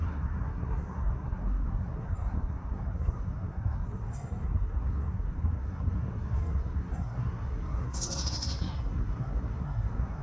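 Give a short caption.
Steady wind with a low rumble throughout, and birds chirping now and then above it: short high calls, three of them clearer than the rest, spread through the recording.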